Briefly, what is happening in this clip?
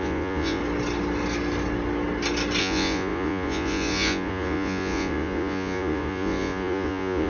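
Small wood lathe running with a steady, slightly pulsing motor hum while a turning tool scrapes against the spinning wooden bat blank, which runs with a wobble; the scraping comes and goes.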